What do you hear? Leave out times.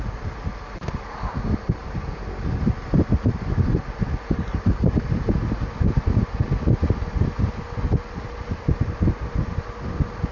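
Wind buffeting the microphone of a moving motorcycle trike, irregular low gusts and thumps, with a faint steady hum underneath.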